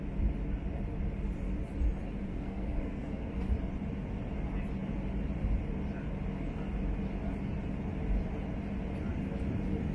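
Passenger aircraft cabin noise as the plane rolls along the runway: a steady engine drone over a low rumble, at an even level throughout.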